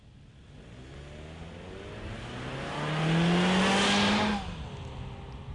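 A small car's four-cylinder petrol engine accelerating hard toward and past the listener, its note climbing steadily in pitch and loudness. It is loudest between about three and four and a half seconds in, then drops suddenly to a lower, fading note as the car goes by.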